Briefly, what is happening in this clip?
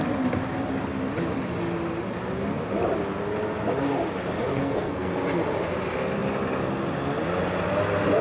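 Stand-up jet ski's two-stroke engine running hard on the water, its pitch rising and falling again and again as the throttle is worked through turns.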